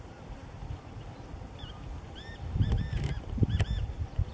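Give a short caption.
Small songbirds calling.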